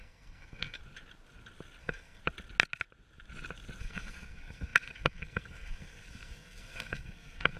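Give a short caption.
Mountain bike ridden fast down a dirt trail, heard from a camera on the bike: continuous rolling and wind noise, a steady high buzz, and frequent rattles and knocks as the bike hits bumps.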